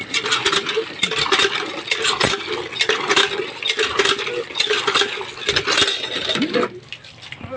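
Rusty iron hand pump being worked, its handle linkage clanking and creaking while water gushes and splashes into a metal bucket. The sound eases off near the end.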